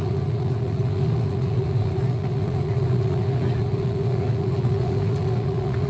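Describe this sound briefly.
Inside the cabin of an Airbus A330-300 taxiing after landing: its Rolls-Royce Trent 700 engines at idle, heard as a loud, steady low hum with a couple of steady tones above it.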